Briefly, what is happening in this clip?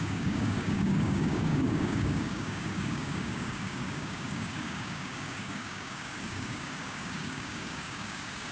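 Steady rain falling during a thunderstorm, with thunder rumbling low.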